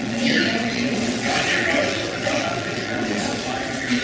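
Indistinct voices of people talking in a large room, with a low steady hum that stops about one and a half seconds in.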